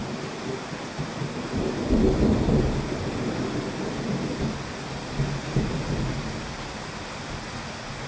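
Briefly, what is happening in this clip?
Heavy rain falling steadily on a wet street.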